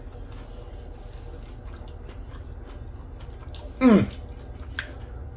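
A person chewing a mouthful of breaded, cream-cheese-stuffed jalapeño popper: faint small crunches and clicks over a low steady hum.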